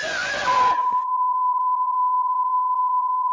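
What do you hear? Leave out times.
A woman's short scream over a rush of noise.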